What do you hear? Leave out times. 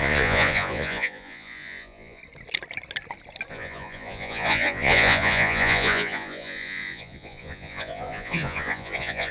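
Scuba regulator breathing heard underwater.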